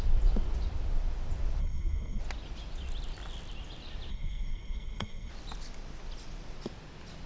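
A single crisp click about four and a half seconds in as a golf club strikes the ball on a short chip shot, with birds chirping faintly around the middle.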